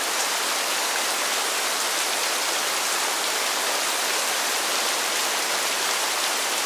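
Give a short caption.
Steady rain: an even, dense hiss with no single drops or thunder standing out.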